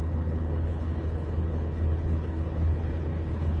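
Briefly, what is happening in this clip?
Cabin noise of a jet airliner in flight, heard from a window seat: a steady low drone of engines and rushing air, with faint steady hums above it.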